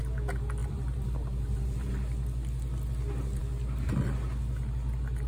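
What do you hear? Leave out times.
Tabby cat eating wet fish food from a plate: soft chewing with a few sharp mouth clicks.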